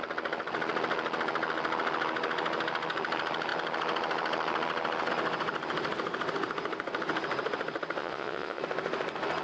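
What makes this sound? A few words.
jet engine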